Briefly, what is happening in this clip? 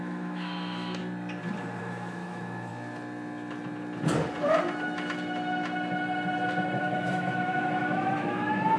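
Traction motors and inverter of a JR Kyushu 813 series electric train, heard in the motor car, pulling away from a stop.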